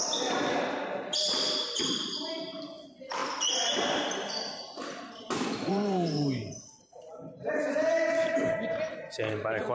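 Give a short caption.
Frontón ball being struck by hand and smacking off the concrete front wall again and again during a rally, the sharp hits ringing in the large court hall.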